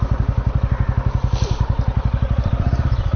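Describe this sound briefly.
TVS Ronin 225's single-cylinder engine running at low revs, a steady rapid pulsing of firing strokes.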